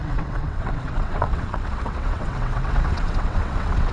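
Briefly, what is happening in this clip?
Road noise inside a car driving on a wet unpaved road.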